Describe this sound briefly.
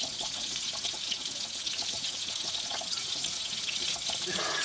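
Meatballs frying in fat in a pan: a steady hissing sizzle with scattered pops and clicks.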